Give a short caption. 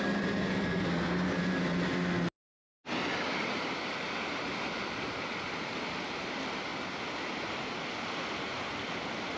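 Snowmobile engine revving.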